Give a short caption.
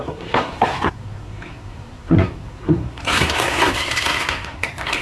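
Kitchen handling sounds: knocks and clinks of containers and a glass bowl.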